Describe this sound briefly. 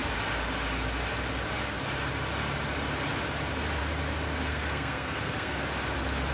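Steady low background rumble.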